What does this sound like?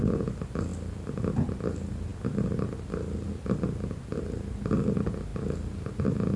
Sound effects > Animals
Purring Tomcat
Cute relaxing purring sound from a big tomcat